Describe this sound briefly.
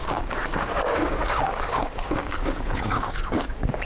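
Close-miked crunching and chewing of freezer frost and soft ice: a dense, unbroken crackle of small crunches, with a spoon now and then scraping frost off the ice block.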